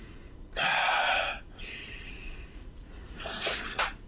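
A man sniffing a fragrance test strip: one long breath in through the nose about a second in, a fainter breath after it, and a short sniff near the end.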